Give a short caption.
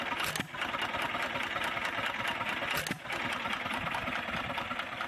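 John Deere 1 1/2 hp Model E single-cylinder hit-and-miss engine running under its governor.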